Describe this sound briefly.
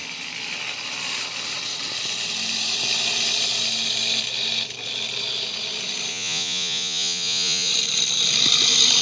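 Motor and gear drive of a brass PFM three-truck Class B Shay model locomotive whirring as it runs along the track, growing louder as it comes closer.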